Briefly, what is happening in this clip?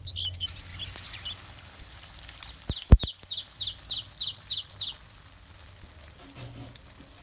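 Egg and steamed tapioca-starch balls frying in oil in a metal wok, a steady sizzle, with the scrape and occasional sharp knock of a slotted metal spatula stirring them.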